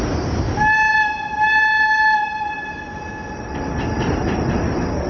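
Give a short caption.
New York City Subway 7 train arriving at the platform.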